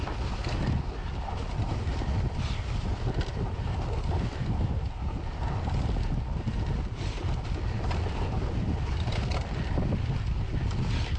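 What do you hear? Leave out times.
Wind buffeting the microphone of a camera on a cyclocross bike ridden over packed snow, a steady rumbling rush mixed with scattered knocks and rattles from the bike and tyres.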